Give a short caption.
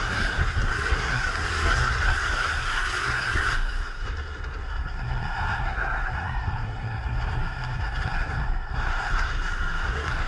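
BMW E36 Compact's 2.8-litre straight-six driven hard around a circuit, heard from a camera mounted outside the car, with a heavy low rumble from wind on the microphone.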